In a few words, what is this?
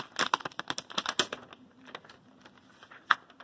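plastic film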